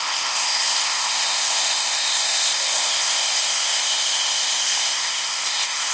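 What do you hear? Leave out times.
John Deere 4450 tractor's turbocharged six-cylinder diesel running flat out under load as it pulls the sled.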